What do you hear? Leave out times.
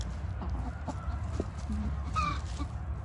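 Backyard Orpington hens clucking, with a few short calls.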